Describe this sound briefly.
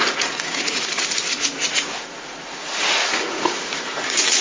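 A pad of paper handled and flicked close to the microphones: dry rustling and crinkling full of fine ticks.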